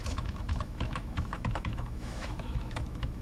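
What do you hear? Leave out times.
Typing on a computer keyboard: irregular runs of quick key clicks as a short word is typed.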